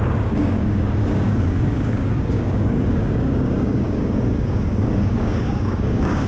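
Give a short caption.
Motocross bike engine running steadily at low revs, heard up close from the rider's own bike, with other dirt bikes idling and rolling nearby.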